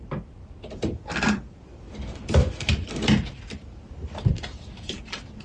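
Irregular light clicks and taps, a dozen or so at uneven intervals, a few louder ones around the middle.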